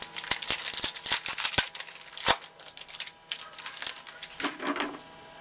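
Trading-card pack wrapper crinkling, with cards clicking against each other as they are handled: a dense run of sharp crackles that stops about four and a half seconds in.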